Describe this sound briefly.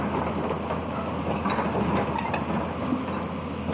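Hyundai 220-9S crawler excavator's diesel engine running steadily under load as the machine digs the riverbed, with rushing and splashing water and occasional knocks of the bucket working in the river.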